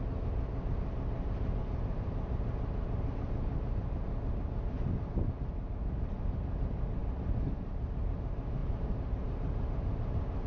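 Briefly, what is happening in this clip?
A dhoni's engine running steadily under way, a low drone with a steady hum, mixed with the rush of wind and water past the hull.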